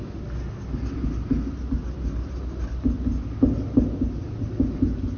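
Marker pen writing on a whiteboard: a run of short, irregular strokes, coming thicker from about three seconds in.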